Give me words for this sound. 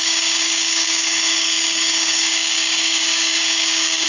Sound effects > Objects / House appliances
TOOLPowr Power Screwdriver Nicholas Judy TDC
A power screwdriver.
screwdriver, power-screwdriver, power